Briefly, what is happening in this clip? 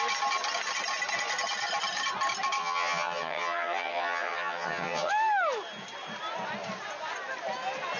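Spectators at a football game cheering and yelling a made field goal.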